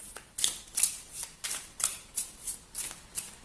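A deck of oracle cards being shuffled by hand: soft, quiet card strokes repeating about three times a second.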